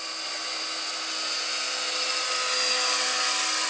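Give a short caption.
Radio-controlled scale helicopter (Bell LongRanger body on a T-Rex 600) in flight: a steady high whine with rotor noise. It swells and fades as it moves about.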